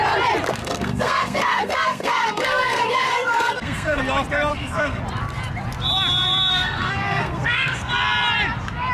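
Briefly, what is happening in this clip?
Spectators on the sideline yelling and cheering during a youth football play, many voices overlapping.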